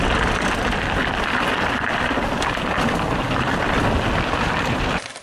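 Loaded mountain bike rolling downhill on a gravel track: tyres crunching and crackling over grit under a steady rushing noise. It cuts off abruptly about five seconds in.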